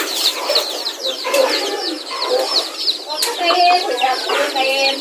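A brood of newly hatched chicks peeping constantly in quick, high, falling notes, with a hen's lower clucks among them in the second half.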